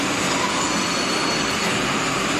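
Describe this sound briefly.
Oil sachet packing machine running continuously, a steady mechanical noise that holds an even level with no clear beat.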